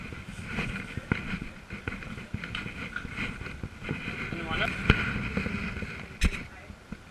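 Handling noise from a small action camera being carried indoors and touched: scattered knocks and rubbing, with a sharp click about six seconds in as a hand reaches for the camera.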